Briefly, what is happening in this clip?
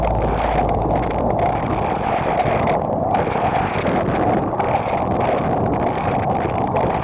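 Small motorboat with a Yamaha outboard running under way: a steady rush of engine, water and wind buffeting the microphone.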